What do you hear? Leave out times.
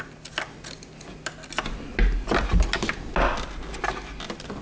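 Scattered small clicks and taps of a small screwdriver working against a metal phone-mount base on a motorcycle's top triple clamp as the part is turned into place.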